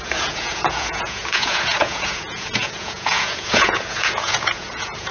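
A fabric roll-up pouch of Wera Kraftform Micro screwdrivers being handled and laid flat, with rustling and several sharp, irregular clicks from the screwdrivers.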